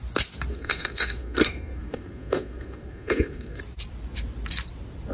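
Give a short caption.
Sharp metallic clicks and clinks, about a dozen at irregular intervals, from the small steel parts of a Ford flathead distributor being handled and turned in the hands.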